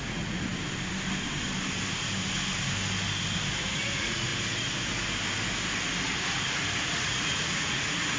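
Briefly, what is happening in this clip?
Whirlpool bathtub jets running: a steady rushing of churning water and air with a low motor hum.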